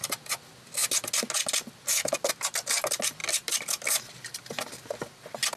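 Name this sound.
glass tile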